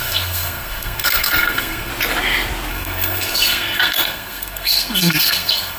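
Hard plastic clicks and rattles as a small tripod phone and microphone holder is handled and its head adjusted, with sharp clicks about one and a half seconds in and again around four seconds. A brief hum of a voice comes near the end.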